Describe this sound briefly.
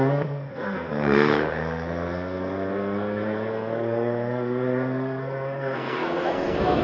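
Suzuki Swift Sport Hybrid rally cars' turbocharged four-cylinder engines revving hard on a tarmac rally stage. The pitch climbs and falls again and again with gear changes and lifts off the throttle.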